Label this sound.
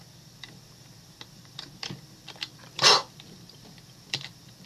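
computer keyboard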